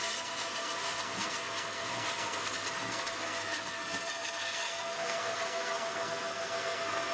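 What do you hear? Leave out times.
Bandsaw running and cutting a viola neck-and-scroll blank out of a figured maple block, a steady whine over the machine noise.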